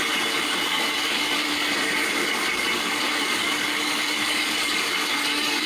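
Cordless DeWalt 18V drill running steadily with a hole saw grinding into sheet glass, water in the cut keeping the glass cool.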